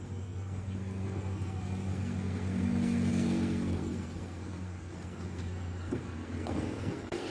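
A motor vehicle passes in the background, its engine growing louder to a peak about two and a half seconds in and then fading, over a steady low hum. A couple of light clicks come near the end.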